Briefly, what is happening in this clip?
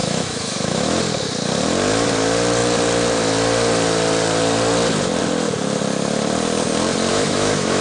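Small gasoline engines of drift karts revving up and down as they are driven hard.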